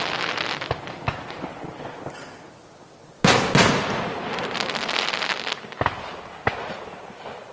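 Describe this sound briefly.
Aerial firework shells bursting overhead.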